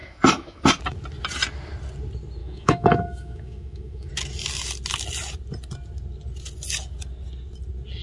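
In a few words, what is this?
onion peeling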